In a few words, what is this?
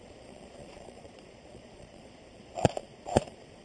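cracks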